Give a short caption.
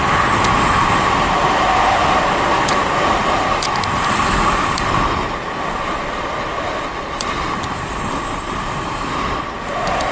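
Skis sliding and scraping over groomed snow on a continuous downhill run: a steady rushing, scraping noise with a few faint clicks.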